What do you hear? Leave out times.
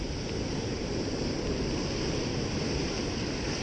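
Rough Black Sea surf breaking and washing over shoreline rocks as a steady rush of water, with wind buffeting the microphone.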